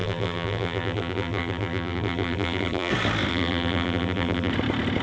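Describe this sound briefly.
Paramotor engine idling, a steady run of even pulses under a low hum.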